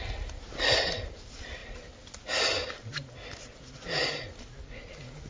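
A man breathing hard, three heavy puffing exhalations about a second and a half apart, winded from heavy work in the heat.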